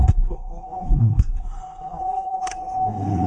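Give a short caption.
Keys jangling and a click as the key goes into the ignition.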